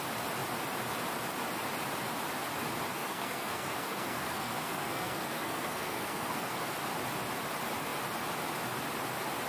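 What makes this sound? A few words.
rain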